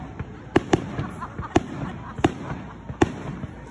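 Fireworks display: aerial shells bursting in a string of sharp bangs, about six in four seconds at uneven intervals, with a steady noisy background between them.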